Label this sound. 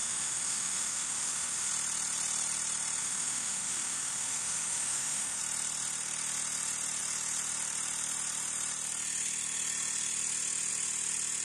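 air compressor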